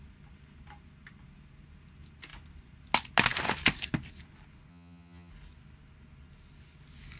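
Green-skinned pumpkin cracking and breaking under a shoe's heel: a quick cluster of sharp cracks a little before halfway, with a few faint clicks before and after.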